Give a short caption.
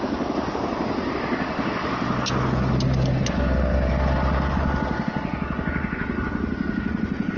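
Boeing CH-47J Chinook tandem-rotor helicopter in low flight: engine noise with the rapid, even chop of its two rotors.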